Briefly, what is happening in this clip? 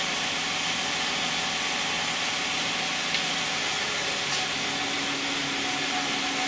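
2010 Toyota Camry's 3.5-litre V6 (2GR-FE) idling steadily, heard from in front of the car through the closed hood and pretty quiet.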